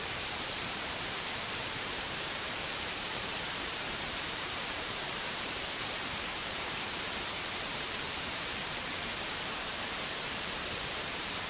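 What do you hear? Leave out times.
Steady, loud hiss of static, even and unchanging, with no other sound in it.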